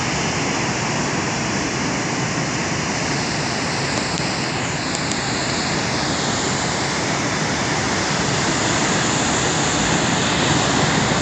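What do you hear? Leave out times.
Ocean surf breaking on a rocky shore.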